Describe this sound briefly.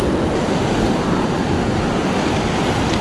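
Sea surf surging and washing against a rock ledge, a steady rushing noise, with wind noise on the microphone.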